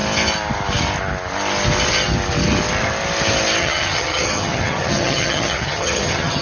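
Petrol brush cutter running at working speed as it cuts grass. The engine note wavers slightly up and down as the line meets the grass.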